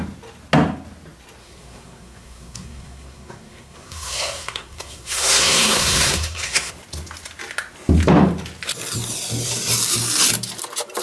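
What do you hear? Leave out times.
Steel parts of a homemade small-wheel belt grinder attachment being handled and fitted together by hand: scattered clinks and sharp knocks, with stretches of metal scraping and sliding against metal.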